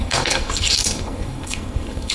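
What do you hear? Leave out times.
Eating stir-fried clams by hand: clam shells clicking and clattering against each other and the plate, mixed with chewing. The small irregular clicks run throughout.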